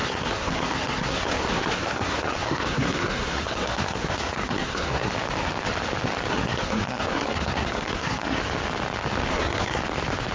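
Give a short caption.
Light rain falling on an umbrella held overhead: a steady hiss of drops with many separate small taps throughout.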